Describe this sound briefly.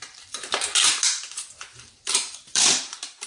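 Foil blind-bag packet crinkling and crackling as it is snipped open with scissors and unwrapped, giving a busy run of sharp crackles and clicks.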